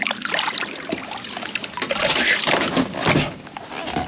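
A big catfish splashing at the side of a boat as it is grabbed and hauled out, water pouring and dripping off it, with a few knocks.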